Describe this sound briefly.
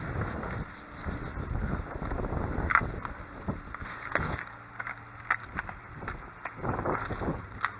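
Irregular rubbing and knocking from a camera strapped to a running pack, with wind on the microphone, as the runner moves along.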